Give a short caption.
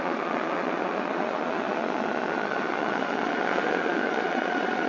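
Honda ST1100 V4 engine running under light throttle in slow stop-and-go traffic, heard from a camera mounted on the bike. Its pitch drifts slowly up and down over steady wind and road noise.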